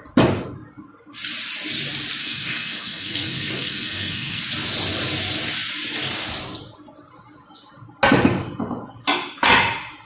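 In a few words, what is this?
water tap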